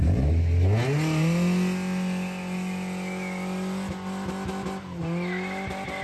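Mini pickup truck doing a burnout: the engine revs up from idle and is held at high revs while the rear tyre spins, squealing and smoking. The revs dip briefly about four and a half seconds in, then climb again as the tyre squeal comes in near the end.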